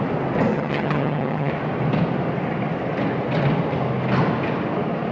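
Miniature kiddie train ride running on its small circular track, its wheels clicking over the rail joints in an irregular clickety-clack about twice a second over a steady running noise.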